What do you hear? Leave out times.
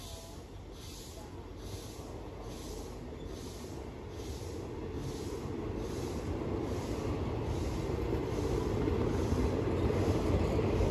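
Steam locomotive working a passenger train.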